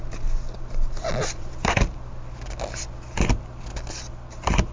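Pokémon trading cards being slid and flicked through the hands one at a time: soft papery scrapes with a few sharp clicks as cards snap past each other.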